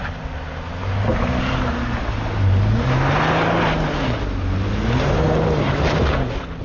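Jeep Wrangler's engine revving up and down under load as it climbs a steep dirt slope, with tyres spinning and throwing dirt. It rises and falls in pitch several times, is loudest around the middle, and fades near the end as the Jeep crests the hill.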